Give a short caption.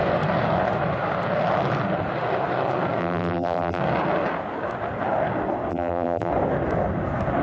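Twin jet engines of an F-14 Tomcat in flight.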